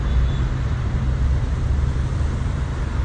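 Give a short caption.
Traffic noise heard from a car crawling in slow city traffic: a steady low rumble with a hiss of surrounding vehicles.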